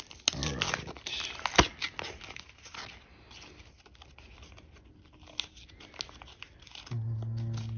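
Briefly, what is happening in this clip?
Paper sticker-pack wrapper being torn open by hand.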